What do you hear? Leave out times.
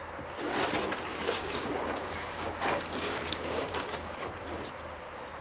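Water sloshing and splashing as a hand sweeps through a shallow vat of soaked, torn-up paper pulp and works a window screen under the surface.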